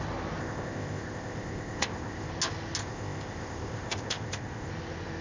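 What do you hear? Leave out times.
Aluminium loading ramps clanking against a pickup's tailgate as they are set in place, a dozen sharp metallic knocks over a steady engine hum.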